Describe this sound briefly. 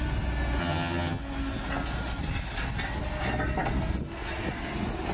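Heavily overloaded dump truck's diesel engine labouring at low speed on a steep dirt track, with a deep rumble and steady whine.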